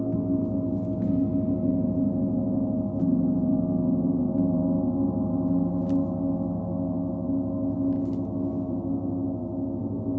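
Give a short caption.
Large planetary gongs (Sun, Full Moon and Earth gongs) sounding together in a continuous wash: a dense, sustained drone of many overlapping low tones that swells and shifts, with the deepest notes changing a few times.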